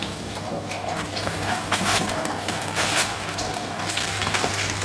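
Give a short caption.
Water sloshing and splashing in a bowl with scattered small knocks, as ground shrimp is mixed with plain water and strained by hand for soup. A steady low hum runs underneath.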